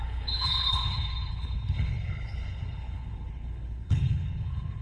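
A referee's whistle blows once, held for about a second, then a volleyball serve is struck hard by hand about three and a half seconds in, with a second hit of the ball just before the end.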